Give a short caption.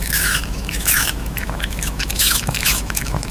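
Shih Tzu crunching and chewing pieces of apple: clusters of crisp crunches with short pauses between mouthfuls.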